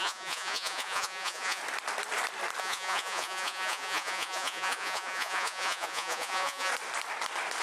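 Audience applauding, with many sharp claps standing out, growing louder and denser near the end.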